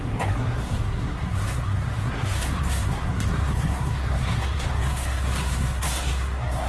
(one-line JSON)
{"title": "新北市板橋區 - ayatakahashi", "date": "2013-07-08 10:30:00", "description": "Thunderstorm, inside the house, Zoom H4n", "latitude": "25.03", "longitude": "121.47", "altitude": "14", "timezone": "Asia/Taipei"}